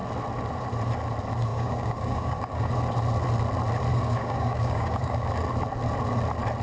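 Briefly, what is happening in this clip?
Steady, loud wind noise on the microphone of a GoPro Hero2 carried on a bicycle riding along a tarmac road.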